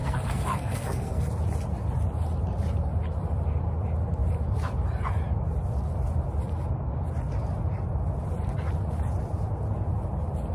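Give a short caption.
An American Bully dog making small vocal sounds as it chases and tugs at a flirt pole lure, over a steady low rumble of wind on the microphone, with a few short sharper sounds early in the play.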